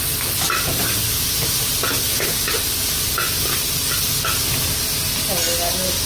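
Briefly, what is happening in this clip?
Seafood and onion sizzling in a hot oiled frying pan while a metal spoon stirs them, clicking and scraping against the pan.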